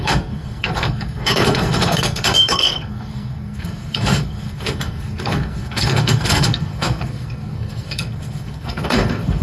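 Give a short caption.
Pipe wrenches and steel tools clanking and scraping on black iron gas piping as it is unthreaded from a boiler's failed gas valve: irregular sharp metal knocks with a few louder clanks, over a low steady hum.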